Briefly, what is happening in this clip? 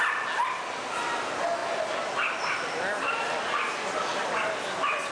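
Dogs barking in short, high calls, many times, over the steady chatter of a crowded hall.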